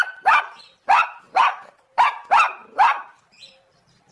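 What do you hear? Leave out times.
An animal barking: about a dozen short, sharp barks in pairs and threes with silent gaps between.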